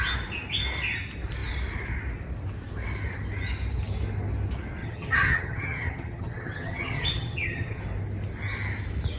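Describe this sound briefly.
Many birds calling and chirping, crows cawing among them, in short repeated calls throughout.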